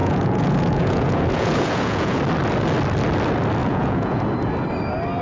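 Demolition charges firing in a rapid crackling series as the New Haven Coliseum is imploded, then the building's collapse as a loud, dense rumble that fades after about four seconds. Spectators' shouts rise near the end.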